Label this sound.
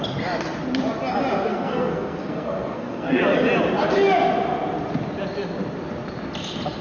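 futsal ball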